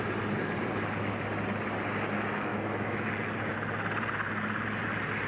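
Denel AH-2 Rooivalk attack helicopter flying low: steady rotor and twin turboshaft engine noise with a constant low hum.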